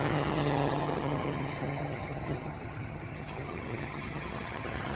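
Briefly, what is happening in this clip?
Road traffic passing several times, each pass swelling and fading.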